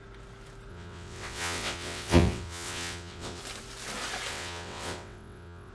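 Plastic shipping mailer bag crinkling and rustling as it is handled and rummaged through, with one loud thump about two seconds in as it is set down on the desk.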